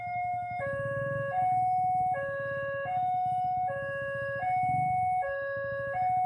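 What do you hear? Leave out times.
Railway level-crossing warning alarm sounding a two-tone high-low chime, repeated over and over, with a low rumble underneath: the signal that a train is approaching the crossing.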